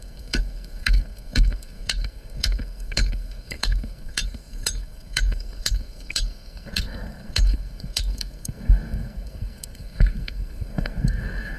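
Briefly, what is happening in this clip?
Underwater.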